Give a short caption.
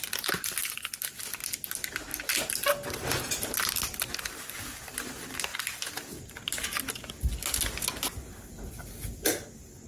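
Kitchen utensils clinking: a spoon taps against a glass mixing bowl over a steady background hiss.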